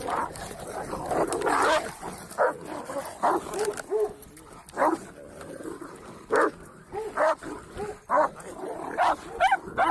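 Two large shepherd dogs fighting, with repeated short barks, growls and yelps in quick outbursts.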